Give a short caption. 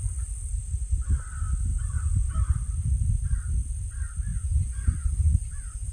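A crow cawing.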